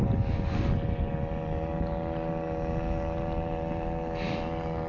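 A boat engine running steadily at an even pitch, over a low rumble of wind and water, with brief hissing swishes about a second in and again near the end.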